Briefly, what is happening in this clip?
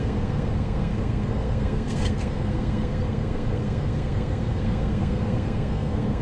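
Steady flight-deck noise of a Boeing 737 on approach.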